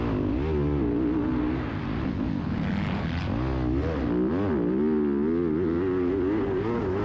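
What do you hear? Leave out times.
Yamaha YZ250F's 250 cc four-stroke single-cylinder engine at race pace, heard up close from the bike, revving up and dropping back over and over as the rider accelerates, shifts and rolls off the throttle.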